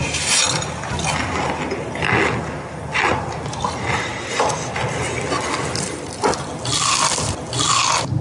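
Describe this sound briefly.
Crunching bites into crispy coconut-crusted fried chicken.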